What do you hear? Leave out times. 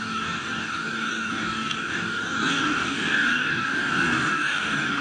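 A full field of motocross motorcycles starting a race, all engines at full throttle at once.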